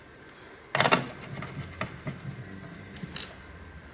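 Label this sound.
screwdriver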